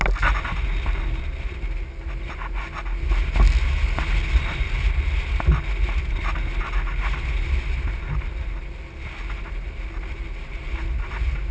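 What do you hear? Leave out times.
Water lapping against a kayak hull at sea.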